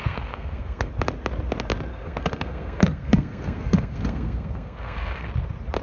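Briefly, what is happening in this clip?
Aerial fireworks bursting overhead: a steady run of sharp bangs and crackles.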